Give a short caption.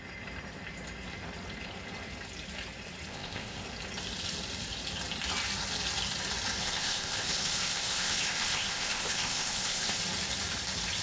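Raw chicken pieces sizzling in hot oil in a tajine pot on a gas burner.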